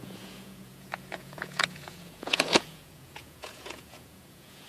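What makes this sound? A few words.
plastic packet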